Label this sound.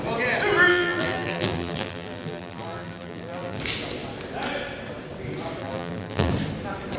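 crowd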